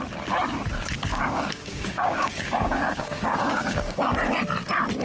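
A dog making short, rough sounds over and over, about two a second.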